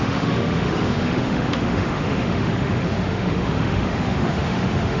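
Steady low outdoor background rumble, with a few faint, short high chirps.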